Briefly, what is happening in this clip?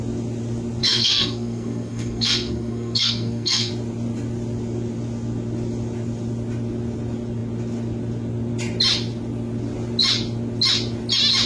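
Zebra finches calling: short, sharp calls, singly or two or three in quick succession, in three bouts over a steady low hum.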